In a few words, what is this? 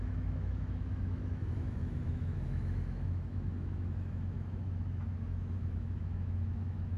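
excavator engine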